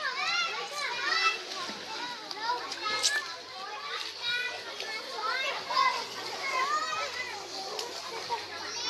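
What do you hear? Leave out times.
A group of children shouting and squealing as they play in a swimming pool, many high-pitched voices overlapping throughout.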